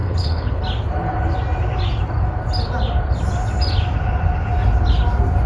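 A bird repeating a short, high chirp that falls in pitch, about once a second, over a steady low rumble. A faint steady hum comes in about a second in and holds.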